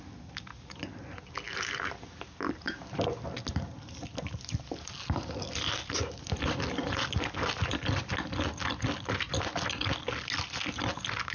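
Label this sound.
chewing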